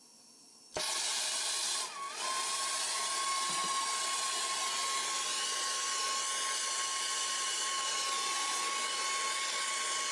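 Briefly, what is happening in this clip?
Gas brazing torch flame hissing steadily on a copper line joint, heating it for silver soldering.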